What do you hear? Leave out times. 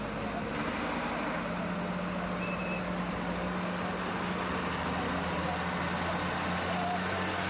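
Many people talking at once over running vehicle engines and road traffic.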